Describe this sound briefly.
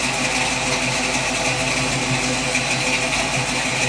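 1977 Chevrolet Camaro's engine idling steadily through its new exhaust.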